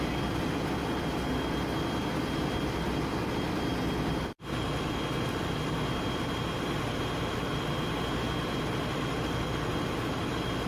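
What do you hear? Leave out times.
Steady rumble of idling vehicle engines with a thin, faint high whine.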